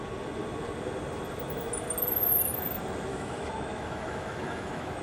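A turned wooden piece being worked off a lathe jig: a brief, louder squeaking scrape about one and a half seconds in, lasting about a second, over a steady background hum.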